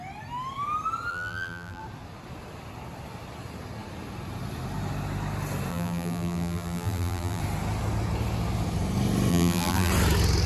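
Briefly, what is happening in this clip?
Police vehicle sirens sounding in short bursts: a few rising whoops.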